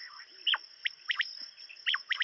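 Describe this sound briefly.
Common quail calling over and over: quick runs of short, sharp, high clipped notes, many led by soft low notes, with a steady high-pitched whine behind them.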